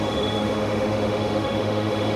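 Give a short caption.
Workshop machinery running with a steady hum, with the multi-bag dust extractor running.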